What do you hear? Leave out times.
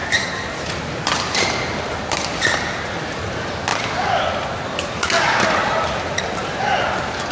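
Badminton rally.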